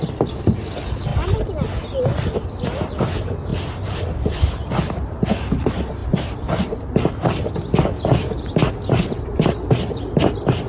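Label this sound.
footsteps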